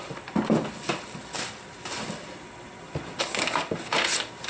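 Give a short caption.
Handling noise from unpacking a cardboard box with a moulded pulp insert: irregular knocks, scrapes and rustles as the metal detector's shaft sections are worked loose from the tray.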